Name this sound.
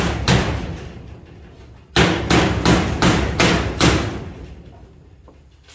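hammer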